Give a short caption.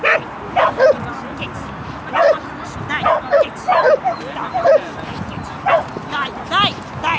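Shetland sheepdog barking repeatedly in short yips, in quick runs of several barks separated by brief pauses.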